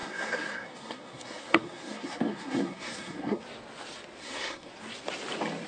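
Diver's umbilical hose being handled and paid out over a boat's metal gunwale: irregular rustling, scraping and light knocks, with one sharp click a little under two seconds in.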